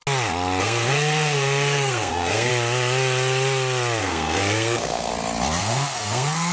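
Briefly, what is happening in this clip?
Two-stroke chainsaw cutting through a fallen pine trunk.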